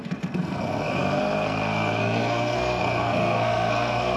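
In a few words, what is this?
outboard motor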